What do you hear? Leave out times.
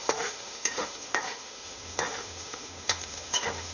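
Chopped onions sizzling in hot oil in a kadhai, with many sharp scrapes and taps as a spatula stirs them against the pan.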